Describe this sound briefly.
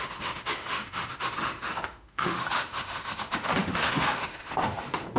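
Plastic tool case sliding out of its cardboard box.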